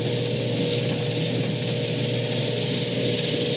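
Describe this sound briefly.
Genie screw-drive garage door opener running and raising the door, freshly greased: a steady motor hum over a continuous low rumble.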